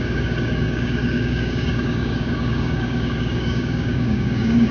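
Steady drone of a fishing boat's engine running, unchanging in pitch.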